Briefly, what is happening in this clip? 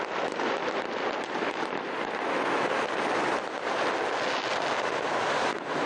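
Fireworks display: a rapid, continuous barrage of bursts and crackling, with no break.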